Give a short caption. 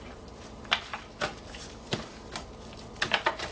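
Gloved hands turning raw chicken thighs over in a disposable aluminium foil pan: irregular sharp crinkles and taps from the thin foil as the pieces are moved.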